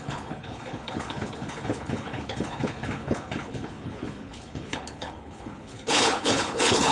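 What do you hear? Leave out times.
Hand tools clinking, knocking and scraping on the hub and shaft of a furnace blower wheel as it is worked loose from the motor shaft.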